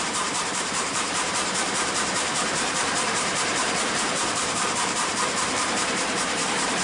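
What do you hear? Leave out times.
Vertical log frame saw with several reciprocating blades cutting a log. It makes a loud, steady mechanical noise with a fast, even pulse.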